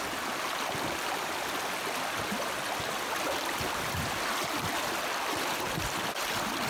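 Shallow rocky creek rippling steadily, with the splash and swish of legs wading through the current, a little louder a few times near the end.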